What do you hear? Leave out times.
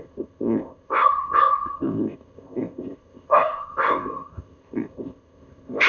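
Two small dogs playing together, giving short barks and growls in quick uneven bursts throughout.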